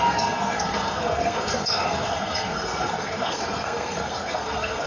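Heavy rain falling, heard as a faint, steady hiss, with a single faint click about two seconds in.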